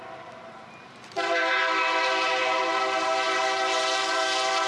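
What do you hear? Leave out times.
Diesel locomotive air horn with several tones sounding: a long blast, a brief short one.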